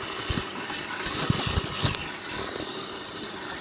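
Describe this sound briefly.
Water running and splashing in a hydroponic nutrient reservoir tank, a steady wash of noise with a few low handling bumps.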